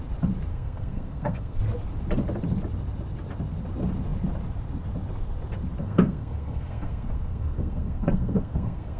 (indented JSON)
{
  "title": "Washington St, Newport, RI, USA - Maritime Sounds, Newport",
  "date": "2019-08-31 09:30:00",
  "description": "Recorded on the boardwalk over the water.\nZoom H6",
  "latitude": "41.49",
  "longitude": "-71.32",
  "altitude": "1",
  "timezone": "America/New_York"
}